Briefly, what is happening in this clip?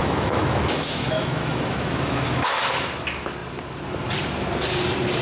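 Motorcycle workshop noise.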